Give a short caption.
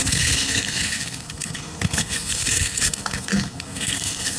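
A snap-off utility knife blade cutting into a bar of soap: irregular crisp cracks and scrapes as the blade pushes through and pieces break away.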